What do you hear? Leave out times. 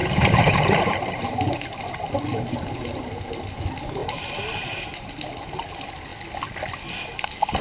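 Scuba diver's regulator breathing heard underwater.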